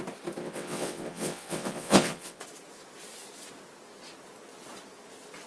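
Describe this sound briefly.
Rustling and clattering of things being handled.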